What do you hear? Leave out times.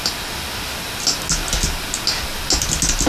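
Computer keyboard being typed on in short, scattered runs of key clicks.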